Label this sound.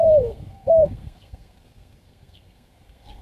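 dove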